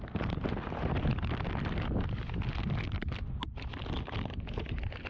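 A thin plastic carrier bag crinkling and rustling as it is stuffed, with a plastic bottle inside, into a plastic litter bin, with wind buffeting the microphone. The crackle is loud and continuous and eases off near the end.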